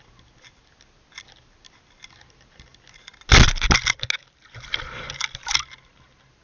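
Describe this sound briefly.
Underwater camera rig being towed through the water on a fishing line: irregular clicks, ticks and scraping rattles.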